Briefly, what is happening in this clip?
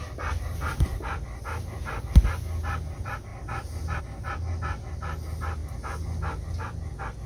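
Golden retriever panting after a walk.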